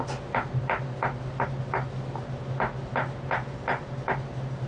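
Chef's knife slicing button mushrooms on a plastic cutting board: a run of knife taps about three a second, with a short pause near the middle. A low steady hum runs underneath.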